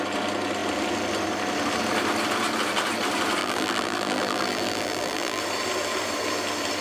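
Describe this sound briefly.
Clarke CDP352F 16-speed pillar drill running, a cobalt bit cutting 10 mm holes through 5 mm metal flat stock.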